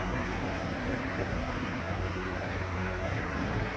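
Steady background road-traffic noise with a constant low hum underneath.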